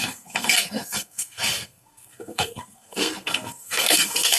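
Hand kneading semolina dough on a plate: the palm and dough rub and scrape against the plate in a string of short, uneven strokes.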